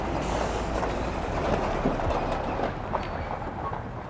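Semi-trailer truck passing close by, a heavy, even rumble of engine and tyres that eases off after about three seconds.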